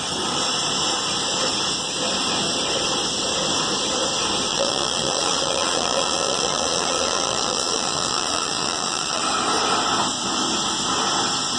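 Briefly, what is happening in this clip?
Gas welding torch flame hissing steadily as it heats a metal lota (water pot) to join it.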